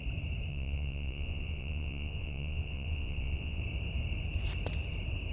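Crickets trilling steadily over a low rumble of night ambience, with a couple of faint clicks near the end.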